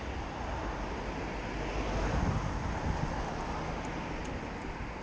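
Road traffic noise from the street alongside, mixed with wind rumbling on the microphone; the noise swells about two and a half seconds in.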